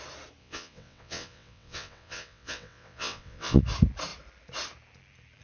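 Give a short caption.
A person blowing a rapid series of short, sharp puffs of air through pursed lips, about a dozen in a row.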